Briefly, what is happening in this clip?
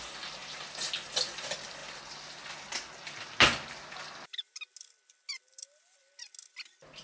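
Cooking cream poured from a carton into a hot frying pan of chicken and onions: a soft, steady hiss of pouring liquid and the pan cooking.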